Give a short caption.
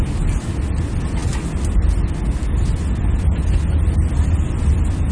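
Cabin noise inside an Airbus A380 on its takeoff roll: the four engines at takeoff thrust and the runway rumble make a deep, steady roar that slowly grows louder as the aircraft accelerates.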